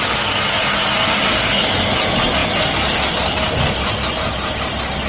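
School bus engine running as the bus drives off down the street, slowly getting quieter.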